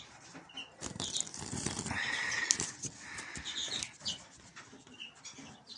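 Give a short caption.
Small finches in an aviary: faint wing flutters and clicks from birds moving about the perches, with a few short soft chirps.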